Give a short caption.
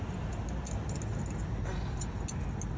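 Light metallic clicks and clinks of brake pad retaining clips being worked out of a van's front brake caliper bracket, a few at a time, over a steady low rumble.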